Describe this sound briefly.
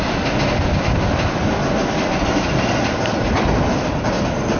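Loaded freight gondola wagons rolling slowly past, wheels clattering over the rail joints.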